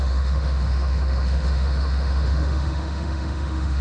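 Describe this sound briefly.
Small crawler bulldozer's diesel engine running under load as it pushes dirt, its deep steady drone swelling and easing as the machine works.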